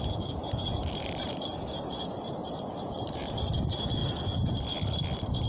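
Metal parts of a spinning reel clicking and jingling as its crank handle is fitted and screwed on by hand. Low wind buffeting the microphone grows strongest about three and a half seconds in, with a steady high whine underneath.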